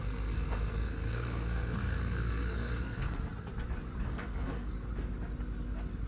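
Sherp amphibious ATV's diesel engine running hard under load as the machine climbs onto a flatbed trailer, with a few short knocks about halfway through. The engine eases off a little in the second half.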